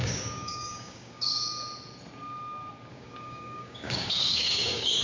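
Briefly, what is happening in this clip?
Basketball game in a gym: a ball bounces several times and short high squeaks sound on the court, echoing in the hall.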